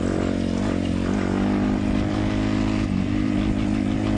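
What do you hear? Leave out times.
Suzuki dirt bike engine running under way. Its pitch rises and falls with the throttle.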